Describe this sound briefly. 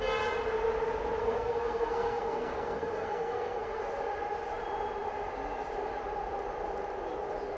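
Elevated subway train on the steel El structure, most likely the Market-Frankford Line.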